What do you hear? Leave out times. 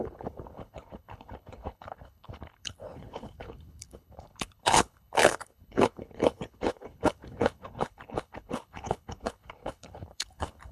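Close-miked chewing of a mouthful of spicy stir-fried chicken dakgalbi with udon noodles and melted cheese: a dense run of short mouth clicks.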